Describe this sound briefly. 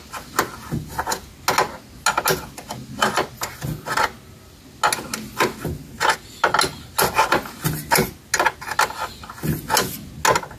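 Steel open-end spanners clicking and clinking against a brake-line union nut and hose fitting as the nut is tightened in short strokes.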